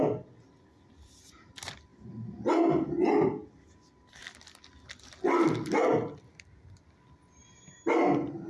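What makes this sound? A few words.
dog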